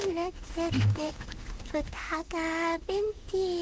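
A voice humming a slow wordless tune in held notes, with a sharp metal clank just after the start as an aluminium water jug is set down on the ground, and a little water splashing in a plastic washing basin.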